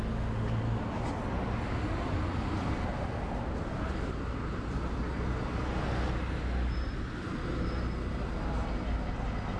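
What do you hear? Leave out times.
Busy city street traffic.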